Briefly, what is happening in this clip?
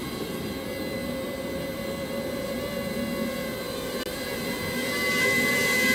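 Ladybird micro quadcopter in flight.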